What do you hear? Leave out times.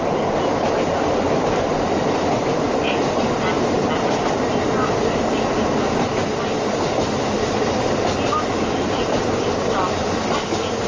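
KiHa 54 diesel railcar running at speed, heard from inside the cabin: a steady running noise of the engine and the wheels on the rails, with light clicks over the rail joints.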